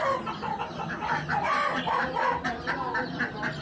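Chickens clucking, with many short overlapping calls.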